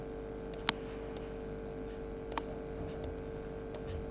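Computer mouse button clicking, with about eight short, sharp clicks at uneven intervals as letters are drawn on screen; the loudest comes about a second in. A low steady hum runs underneath.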